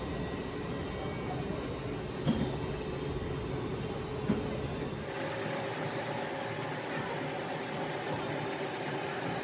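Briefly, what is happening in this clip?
Metal lathe running and facing a steel gear blank: a steady machine drone with cutting noise.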